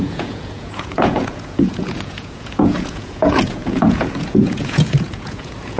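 Footsteps on a wooden deck and wooden steps: about a dozen irregular thuds and slaps, the loudest about two and a half, three, and five and a half seconds in.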